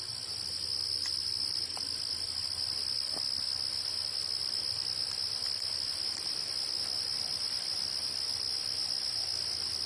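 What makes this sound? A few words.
insects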